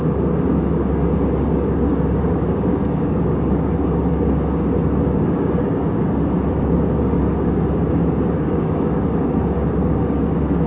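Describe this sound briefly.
Airbus A320-200 cabin noise in cruise heard from inside the cabin: a steady, loud, deep rush of engine and airflow noise with a low hum, unchanging throughout.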